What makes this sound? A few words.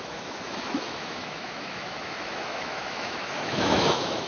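ocean waves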